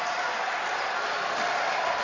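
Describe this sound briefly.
Indoor basketball game in a large, echoing gym: a ball bouncing on a hardwood court amid the constant overlapping voices of players and spectators.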